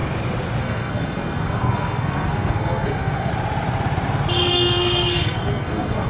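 Dense street traffic of motorcycles and cars, engines running in a crowded jam. A vehicle horn sounds for about a second near the end.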